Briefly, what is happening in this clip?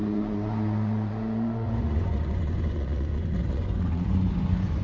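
Corvette Z06's V8 engine heard from inside the cabin, running and revving, its pitch rising and falling several times as the car drives off.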